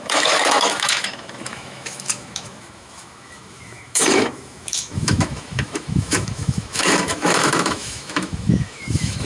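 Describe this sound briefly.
Old CRT televisions being taken apart by hand: irregular clicks, knocks and rattles of plastic casing, metal chassis parts and circuit boards being pulled, pried and handled with a screwdriver.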